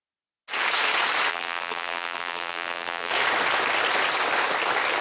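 Studio audience applauding, starting suddenly about a second in after a brief silence and holding steady.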